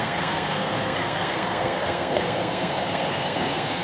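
Thin-sliced marinated ribeye sizzling steadily on a hot stainless-steel teppanyaki griddle greased with duck fat, as more handfuls are dropped onto it from the marinade.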